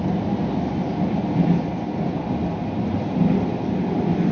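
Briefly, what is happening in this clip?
Rome Metro C driverless train running through a tunnel, heard from inside the carriage as a loud, steady running noise of wheels and motors.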